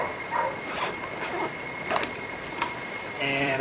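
Scattered light clicks and rustling of hands digging through a backpack, over a faint steady high-pitched whine.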